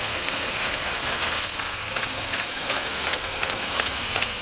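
Gauge 1 model train's wheels rolling along the track as the long Talgo passenger cars pass close by: a steady hiss with scattered light clicks.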